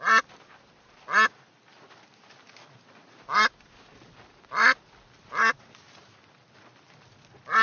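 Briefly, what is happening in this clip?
A white domestic duck quacking.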